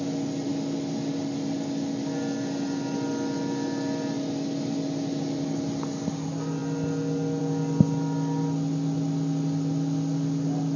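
Hurco VMX20 CNC vertical machining center milling aluminum under coolant: a steady machine hum with a high whine, and higher tones that come and go as the cutter works the part. A single sharp click nearly eight seconds in.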